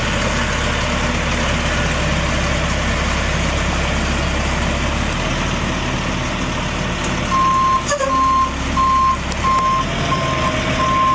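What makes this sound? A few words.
truck engine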